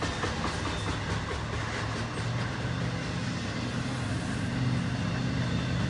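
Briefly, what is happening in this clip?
Double-stack intermodal freight train's container cars rolling past.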